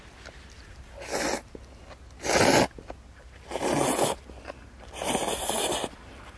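A person slurping noodles from a bowl of Jeju pork noodle soup, four slurps a second or so apart, the second the loudest.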